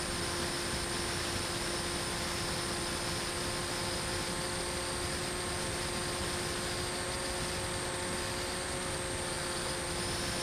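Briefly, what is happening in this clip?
Bixler 2 model plane's electric pusher motor and propeller running steadily with a hum and a high whine, heard from the onboard camera under a strong rush of wind.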